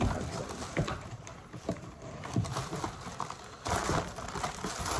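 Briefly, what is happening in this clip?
Thin plastic carry-out bag rustling and crinkling as a takeout order is unpacked by hand.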